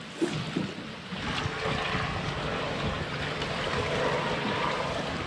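Wind buffeting the microphone, with water moving along a boat's hull; the noise grows louder and steadier about a second in, with a faint hum under it.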